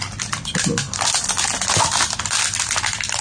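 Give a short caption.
Metallised plastic snack pouch crinkling as hands grip and pull at its sealed edge to open it, a run of irregular crackles.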